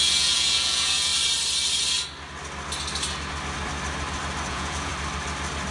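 Tractor-driven buzz saw (cordwood saw) cutting tree branches for firewood: the spinning circular blade rasps loudly through the wood for about two seconds, bites again briefly near three seconds, then runs on with a lighter cut. Underneath is the steady drone of the Kubota B7100's small diesel engine driving the saw.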